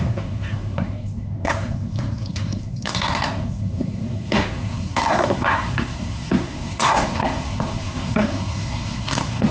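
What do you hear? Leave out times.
A metal spoon and a plastic cup scraping and knocking against a ceramic bowl of shredded cabbage while mayonnaise is added: scattered clinks and short scrapes, some sliding down in pitch.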